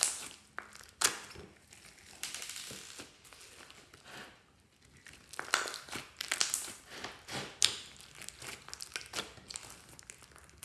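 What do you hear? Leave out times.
Hands squishing and kneading a glossy slime mixed with small beads: irregular crackles, pops and sharp clicks in bursts, with a few quiet pauses.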